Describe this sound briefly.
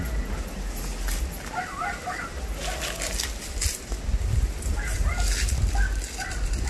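Wind blowing on the microphone with a low rumble, and palm fronds rustling, with scattered clicks. Short high bird chirps come now and then.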